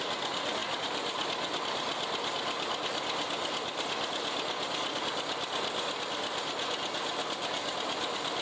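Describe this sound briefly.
John Deere 70's two-cylinder engine running steadily while pulling an International 990 haybine through the hay, with the haybine's cutting and conditioning mechanism running along with it. The noise is loud and steady, as heard from the operator's seat.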